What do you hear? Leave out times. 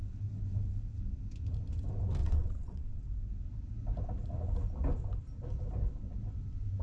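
Steady low rumble of a passenger train running along the track, heard from inside the carriage.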